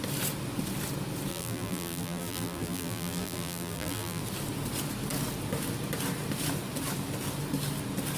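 Metal spatula scraping and tapping on a frozen steel plate as it spreads ice cream mixture thin, with sharp clicks now and then over a steady low hum.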